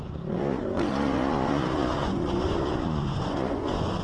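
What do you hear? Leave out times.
Motocross bike engine revving up and down again and again as the throttle is opened and closed around the track, heard up close from the rider's own bike.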